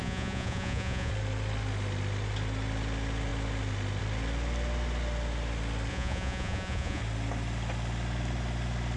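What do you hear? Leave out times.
Bobcat X320 mini excavator's diesel engine running steadily.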